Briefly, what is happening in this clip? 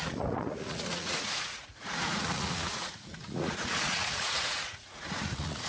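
Wind buffeting the microphone and skis scraping over snow during a downhill run.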